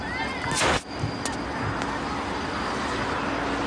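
One loud, sharp burst of noise close to the microphone, lasting about a quarter of a second, just under a second in, over steady open-air field background noise.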